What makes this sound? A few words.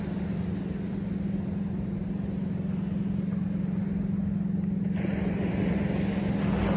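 ocean waves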